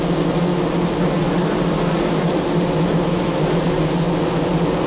shotgun at the entrance of the bee house, world listening day, recorded together with Ginte Zulyte.